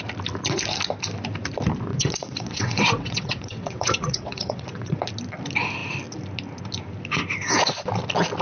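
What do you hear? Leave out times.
Close-miked eating of sauced instant noodles with chopsticks: wet slurps of noodle strands and moist chewing and lip smacks, in quick irregular succession.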